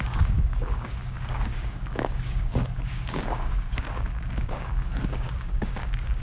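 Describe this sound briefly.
Footsteps walking on a gravelly dirt path, an irregular run of short crunching steps, over a steady low rumble.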